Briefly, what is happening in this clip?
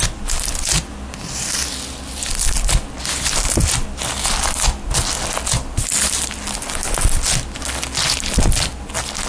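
Clear slime full of chunky glitter being squeezed, pressed and poked by hand, giving wet crackles and sharp popping clicks.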